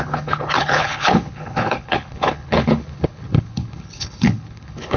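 Hinged clear-plastic clamshell blister case being handled: a string of irregular small clicks and short rubs of stiff plastic.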